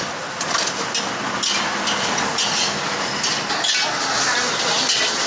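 Metal ladle and tongs clinking against a steel stock pot about once a second, over a steady hiss of cooking at a street food stall.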